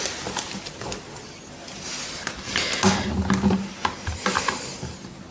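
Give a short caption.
Hands working a Stamparatus stamp-positioning platform, with a clear poppy stamp and magnets being set in place on its plate: small irregular clicks, taps and rustles.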